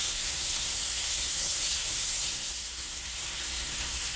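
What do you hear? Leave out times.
Lamb liver strips, onion and peppers sizzling steadily as they fry in a black steel pan, stirred now and then with a silicone spatula.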